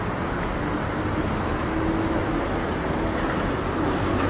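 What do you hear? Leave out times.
Steady road traffic from a busy multi-lane road, a continuous rush of passing vehicles with engine hum.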